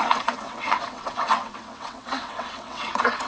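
Scuffle on the episode's soundtrack: an irregular run of short scrapes, rustles and knocks as two men grapple.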